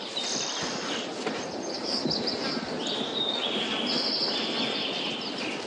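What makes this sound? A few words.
outdoor ambience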